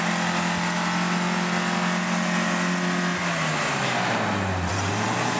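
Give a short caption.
4x4 pickup truck's engine held at high revs.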